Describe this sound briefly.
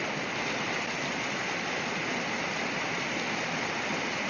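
Steady rushing outdoor background noise, like running water, whose tone shifts abruptly a couple of times.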